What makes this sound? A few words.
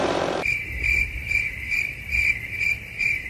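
motor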